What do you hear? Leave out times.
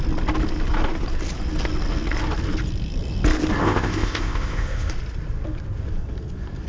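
Mountain bike ridden fast down a dirt downhill trail: a steady low rumble of wind on the action camera's microphone, with frequent knocks and rattles of the tyres and bike over bumps.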